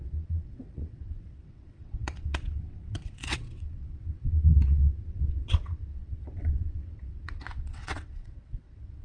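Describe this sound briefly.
Plastic toy fruit cut apart with a plastic toy knife: short tearing sounds as the Velcro-joined halves pull apart, among scattered plastic clicks and taps as the pieces are picked up and set down. A low rumble lies underneath throughout.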